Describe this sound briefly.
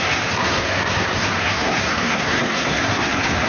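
Stone-crusher yard machinery running: a wheeled belt conveyor and crusher plant making a steady, dense rattling clatter, with scattered sharp clicks throughout.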